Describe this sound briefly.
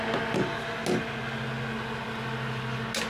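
A small square DC cooling fan running with a steady hum, with a few sharp clicks.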